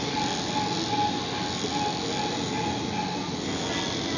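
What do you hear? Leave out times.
Corded electric pet clippers running with a steady, constant hum while clipping a dog's fur.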